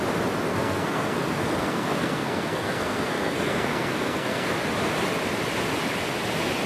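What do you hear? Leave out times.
Ocean surf: a loud, steady rush of waves breaking and washing in.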